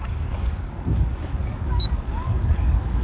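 Two short high beeps, about two seconds apart, from a drone's handheld remote controller, over a steady low outdoor rumble.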